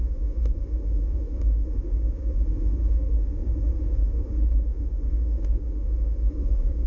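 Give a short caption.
Steady low wind rumble on a GoPro Hero4 Session's microphone while cycling, mixed with tyre and trail noise and a few faint ticks.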